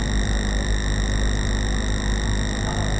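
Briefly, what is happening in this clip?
Steady electrical hum and hiss picked up by a computer's microphone input: a low mains hum with several thin, steady high-pitched whines above it.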